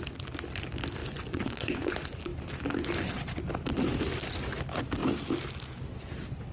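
Thick green slime squeezed and stretched by hand, giving a steady run of sticky crackles and small wet pops. It stops abruptly shortly before the end.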